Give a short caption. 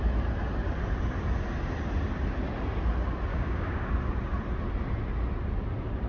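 City traffic rumble.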